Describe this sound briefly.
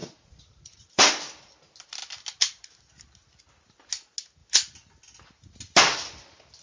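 AR-15-style rifle fired semi-automatically.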